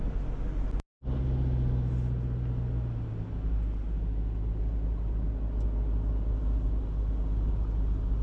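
Tow vehicle's engine and tyres running steadily on beach sand while towing a caravan, a low rumble. The sound cuts out for a moment about a second in, and the engine note shifts about three and a half seconds in.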